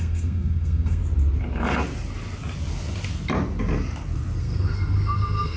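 A steady low hum with two short knocks, about two and three and a half seconds in: handling noise as multimeter test leads are held against the TV power board.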